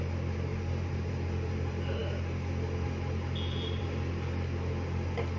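A steady low hum, with two brief faint high tones in the middle and a soft click near the end.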